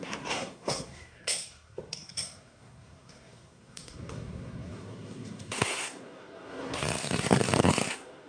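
Steel brackets and bolts clinking and knocking as they are handled on a metal bench, then a stick (arc) welder crackling as the parts are tack-welded: a short burst, then a louder one of about a second near the end.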